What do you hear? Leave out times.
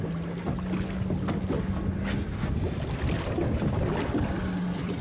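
Steady low motor hum on a fishing boat that shifts back and forth between two close pitches, with wind on the microphone and a few scattered knocks.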